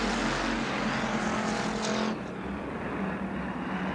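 A pack of IMCA Hobby Stock race cars running at speed on the green-flag restart, their V8 engines making a steady drone. A little past halfway the higher, brighter part of the sound drops away suddenly, leaving a duller engine drone.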